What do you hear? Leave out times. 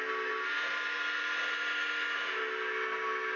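Lionel GS-2 model steam locomotive's onboard sound system blowing a long chime steam whistle.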